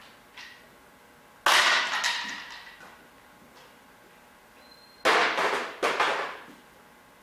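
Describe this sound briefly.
Loud metallic clanging and clattering.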